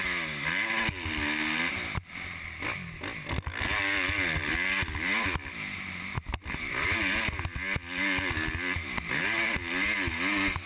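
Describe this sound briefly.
Motocross dirt bike engine revving hard, its pitch climbing and dropping again and again as the bike is ridden around the track. It is heard from a helmet-mounted camera, with wind rushing over the microphone and jolts from the bumps.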